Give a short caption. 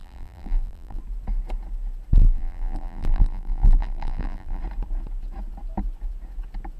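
Handling noise of an action camera being moved and repositioned: irregular knocks and scrapes on its housing over a low rumble.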